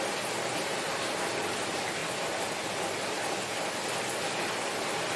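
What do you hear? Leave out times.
Heavy rain falling on a window: a steady, even rush of rain with a few faint drop ticks over it.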